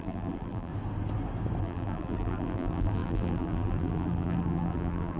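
Hong Kong double-decker tram running, a steady low rumble with a faint motor hum. Two knocks come through, about three seconds in and near the end.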